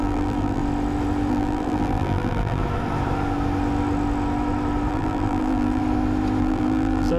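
Honda Monkey 125's air-cooled single-cylinder engine running steadily at cruising speed, its drone wavering briefly about two and a half seconds in, with wind rumble on the microphone.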